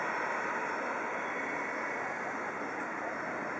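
Jet airliner engines running steadily at taxi power: an even rushing noise with no change in pitch.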